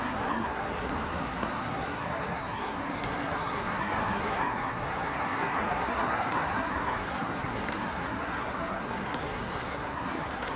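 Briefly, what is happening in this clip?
Street traffic ambience.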